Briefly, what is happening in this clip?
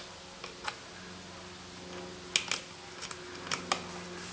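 Screwdriver and small metal parts clicking and tapping as a fitting is worked on a motorcycle frame: about seven sharp clicks spread irregularly.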